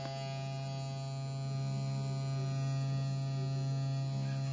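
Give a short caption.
Spindle motor of a DIY CNC engraver running steadily while its pointed engraving bit cuts into a printed card: a steady electric buzz with a strong low tone.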